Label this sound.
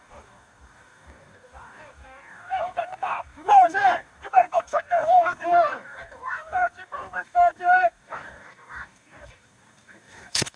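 crawling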